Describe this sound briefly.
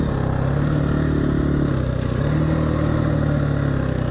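KTM 350 EXC-F's single-cylinder four-stroke engine under way, its revs rising and falling over and over as the rider works the throttle.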